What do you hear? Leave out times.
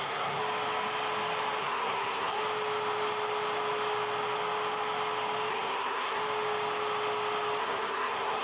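Router spindle of a ShapeOko CNC mill running steadily with a constant whine, its bit cutting MDF. A vacuum hose drawing through the dust shoe adds a steady rushing noise.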